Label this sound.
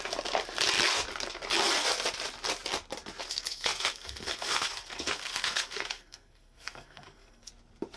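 paper wrapping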